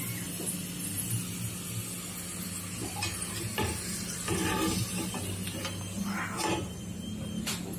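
Potato fingers sizzling steadily in hot oil during their first fry, while a perforated steel skimmer scrapes in the pan and clinks a few times against the pan and a steel plate as the fries are lifted out.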